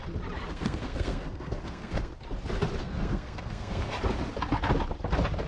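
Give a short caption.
Cardboard boxes and plastic bags being pulled about and rummaged through by hand inside a metal dumpster: steady crinkling and rustling broken by frequent knocks and thuds.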